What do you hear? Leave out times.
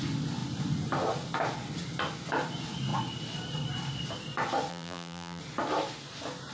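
Wooden spatula stirring and scraping sliced onions frying in oil in a nonstick kadai.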